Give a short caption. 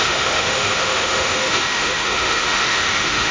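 Worx WG368E 40V cordless electric chainsaw running at speed with a steady high motor-and-chain whine as it cuts branches.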